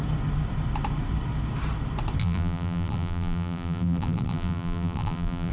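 Computer keyboard keys clicking in short, scattered runs over a steady low hum.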